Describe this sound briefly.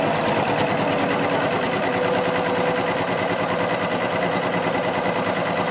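A 1955 Oliver OC-12 crawler tractor running steadily as it drives on its steel tracks, with a rapid mechanical clatter.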